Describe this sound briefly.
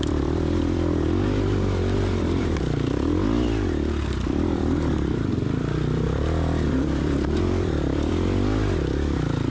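Enduro motorcycle engine running continuously as the bike is ridden, its revs rising and falling throughout.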